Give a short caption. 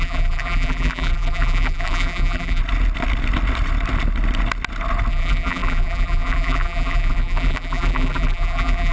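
Steady rumble and rattle of a mountain bike rolling fast down a loose gravel track, heard through a bike-mounted camera, with wind rushing over the microphone and scattered sharp knocks from bumps.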